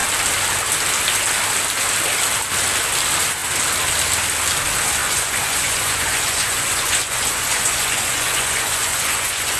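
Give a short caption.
Steady rain falling on a corrugated zinc roof sheet: a dense, even hiss of rain with single drops ticking sharply on the metal.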